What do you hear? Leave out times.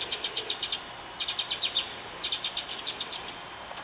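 A small songbird singing.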